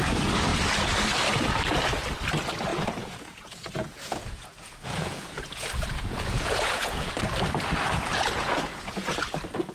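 Wind buffeting the microphone in uneven gusts, strongest in the first few seconds, under scattered knocks, scrapes and rope rustles as two canoes are lashed together, with footsteps on gravel.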